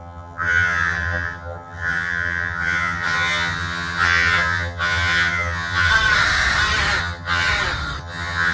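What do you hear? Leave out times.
Corvids calling off-screen.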